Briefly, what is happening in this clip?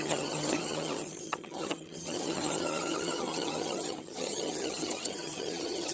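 Electric motor and gearbox of an RC rock crawler whining as it crawls over dirt and roots. The whine drops out briefly several times and picks up again.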